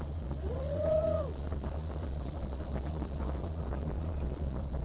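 Wind buffeting the microphone on a moving motorboat, over the steady low drone of the boat's engine. About a second in, a short call rises and then falls in pitch.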